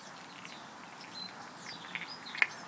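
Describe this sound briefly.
Deerhound lurcher pup crunching eggshell and licking at a broken raw egg.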